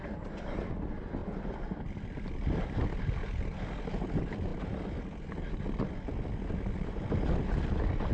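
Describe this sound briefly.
Electric mountain bike (Specialized Turbo Levo) riding a rough trail: steady rumbling of the tyres and many small rattles from the bike, with low buffeting noise.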